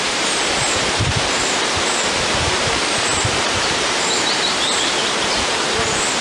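Outdoor nature ambience: a steady rustling hiss with small birds' high, thin chirps about once a second and a quick run of bird notes about four and a half seconds in. A soft low thump about a second in.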